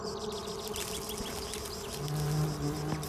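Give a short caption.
A flying insect buzzing with a steady hum.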